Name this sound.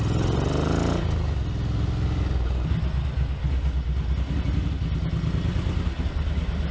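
motorcycle engine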